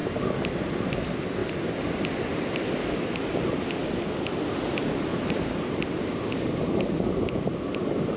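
Spinning reel being cranked steadily to reel in a hooked whiting, giving light ticks about twice a second, over the steady wash of surf and wind buffeting the microphone.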